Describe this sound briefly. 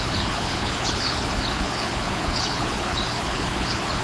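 Steady background noise with many small bird chirps throughout.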